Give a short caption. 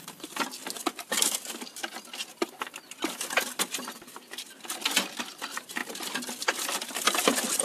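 White-breasted waterhen chicks pecking at feed in a wire cage: light, irregular clicks and taps.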